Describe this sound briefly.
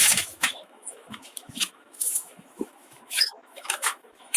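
Handling noise from a phone microphone on a video call: irregular clicks, knocks and rustles.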